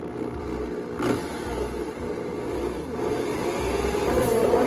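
Power drill running with its bit cutting through fibreglass bodywork, drilling a fastener hole. One knock about a second in, and the drilling gets louder in the second half.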